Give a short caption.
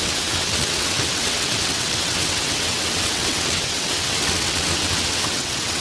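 Steady rain falling: a constant, even hiss with a few slightly louder drop taps.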